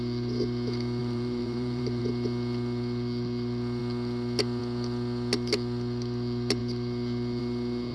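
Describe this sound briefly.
Failing hard disk drive running with a steady hum.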